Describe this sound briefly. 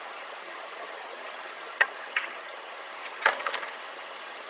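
Pool balls clicking during a shot.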